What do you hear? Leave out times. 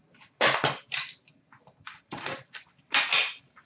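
A 2016-17 Upper Deck Ice hockey card box being opened and its packs torn open and handled: a run of short, sharp crinkling and tearing noises of cardboard and wrapper, with brief pauses between them.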